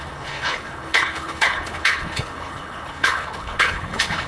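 Gas grill's igniter clicking as the burners are lit: six sharp clicks spaced unevenly, in two groups of three.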